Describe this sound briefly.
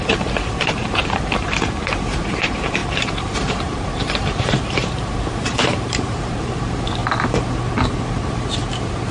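Light clicking and crinkling of nail-art brushes and their plastic packaging being handled.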